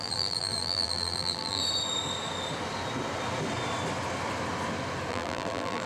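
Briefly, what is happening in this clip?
SunRail commuter train pulling away past the platform: the MP32PH-Q diesel locomotive's engine hum and the bi-level coaches rolling over the rails.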